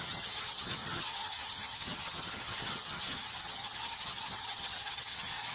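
Automatic ear-loop face mask making machine running at speed: a steady high-pitched whine over an even hiss, with faint irregular low knocking from its rollers and drives.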